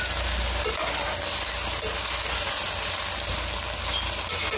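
Dried guajillo and pasilla chiles, with tomato and a green chile, sizzling and crackling as they fry in oil in a stainless steel pot, with a few sharp clicks.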